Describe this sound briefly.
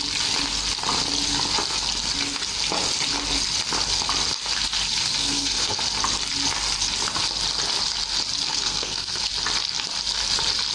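Whole mullet frying in hot oil in a pan: a steady sizzle with scattered crackling pops, and a metal spoon now and then scraping and turning the fish.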